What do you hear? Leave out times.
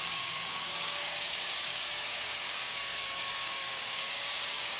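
Electric grinder grinding down a fresh weld on a steel motorcycle gear lever.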